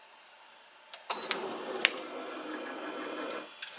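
Automatic heat press's motor lifting the heated top plate after a pre-press. A steady mechanical whir starts about a second in and runs for about two and a half seconds, with clicks as it starts and stops.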